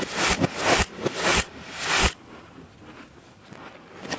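Sig Sauer MPX CO2 pellet rifle firing about five quick shots, roughly two a second, with pellets striking aluminium soda cans. The last shot comes a little after two seconds in, and then it goes quieter.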